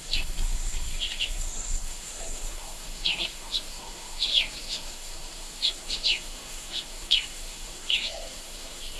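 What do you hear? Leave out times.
Wild birds calling.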